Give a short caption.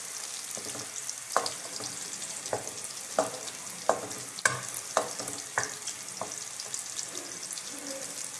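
Sliced onions frying in hot oil in an aluminium karahi, sizzling, while a wooden spoon stirs them and knocks and scrapes against the pan.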